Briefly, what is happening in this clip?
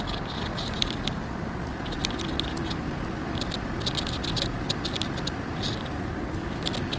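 Ink drawing pen scratching on paper in quick, short strokes, coming in clusters with pauses between them as the lines are sketched, over a faint steady room hum.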